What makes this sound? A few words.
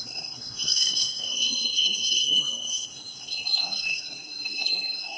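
train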